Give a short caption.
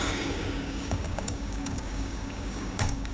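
Computer keyboard keystrokes.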